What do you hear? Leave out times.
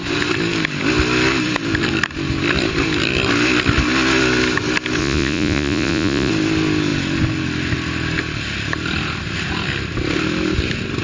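Racing quad (ATV) engine running hard on a dirt and mud cross-country track, its pitch rising and falling over and over with throttle and gear changes, heard close up from the rider's helmet camera along with rattling and clatter from the rough ride.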